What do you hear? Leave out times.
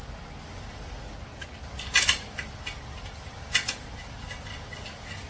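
A few faint, sharp clicks and light taps as a hand works inside a hollow wooden table leg at its mounting bolt.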